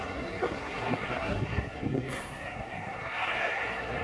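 Steam-hauled train of passenger coaches behind LNER A4 locomotive 60007 Sir Nigel Gresley rolling past, with a steady rumble and irregular knocks as the wheels run over rail joints and points.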